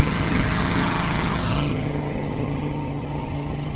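Pressure washer's gas engine running steadily, with a hiss over it that stops about two seconds in.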